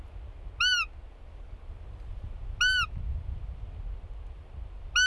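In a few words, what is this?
deer call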